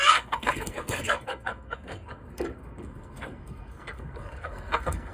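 Chickens clucking, a quick run of clucks in the first second or two that thins out to a few scattered clucks.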